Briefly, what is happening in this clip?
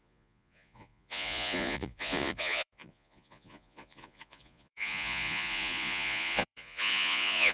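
Cordless drill boring into timber and driving screws, in a run of short bursts that start and stop abruptly. The motor whine rises and falls in pitch with each burst, and there are stretches of clicking between them.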